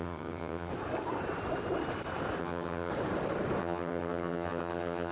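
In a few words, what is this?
electric scooter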